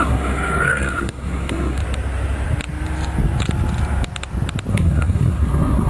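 Kia Picanto rally car's engine running as the car slides through slush on a wet surface. The engine note fades after about a second and a half and a short rise in pitch follows, over a steady hiss of tyres on the wet ground.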